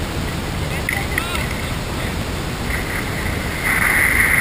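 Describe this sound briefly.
Skis, boots and ski poles scraping and crunching in snow right beside a GoPro lying in the snow, muffled by the camera's waterproof housing.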